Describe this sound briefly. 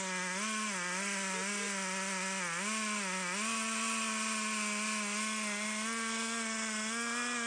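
Two-stroke petrol chainsaw running at high revs in a frame chainsaw mill, ripping lengthwise through a log to cut a plank. Its pitch dips and recovers as the bar takes the load of the cut.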